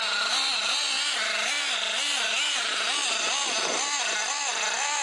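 Picco .28 nitro engine in a HongNor truggy running during break-in, its pitch rising and falling about twice a second as the car is driven gently.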